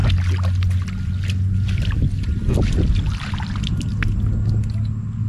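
A steady low engine hum, with splashing and dripping as catfish are shaken out of a mosquito net into a plastic bucket in shallow water, and a few sharp knocks, the clearest near the start and about two and a half seconds in.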